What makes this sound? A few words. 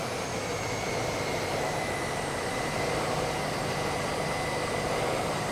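miter saw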